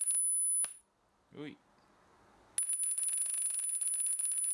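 Small plasma-TV speakers driven straight from a variable frequency drive's three-phase output give a steady, piercing, high-pitched whine from the drive's switching, with a fast rattle in it. The whine cuts off just under a second in and comes back on about three seconds in.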